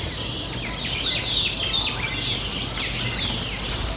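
Small birds chirping in short, quick falling notes, a few each second, over a steady high-pitched insect drone.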